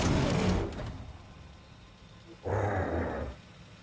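A van's wheel skidding to a halt: a loud rushing noise fades over the first second or two, and a second, shorter burst of noise follows near three seconds in.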